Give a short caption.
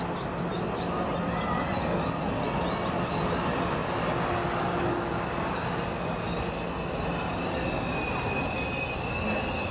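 Streamlined stainless-steel passenger cars rolling past close by.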